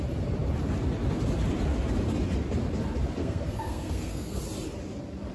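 CSX freight train's multilevel autorack cars rolling past close by: a steady rumble of steel wheels on the rails, with clicks as the wheels cross rail joints. The sound eases off near the end as the last cars go by.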